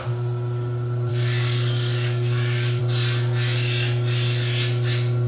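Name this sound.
lens edger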